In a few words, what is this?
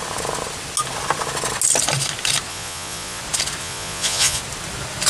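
card scoring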